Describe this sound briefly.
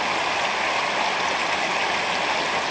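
Steady rushing of a flowing stream, even and unbroken.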